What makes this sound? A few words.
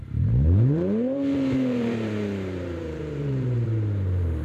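car exhaust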